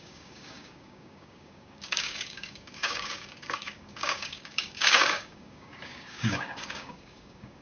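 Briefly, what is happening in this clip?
Gritty potting mix, substrate cut with coarse building sand, being scooped by hand and sprinkled into a plastic seedling cell tray.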